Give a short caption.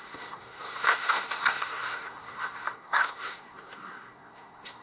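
Scissors snipping through a paper instruction sheet.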